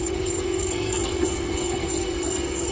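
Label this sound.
camera motor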